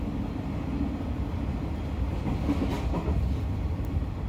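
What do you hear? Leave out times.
Passenger train running along the track: a steady low rumble.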